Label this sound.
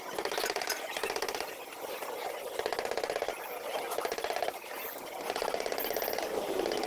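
wood chisel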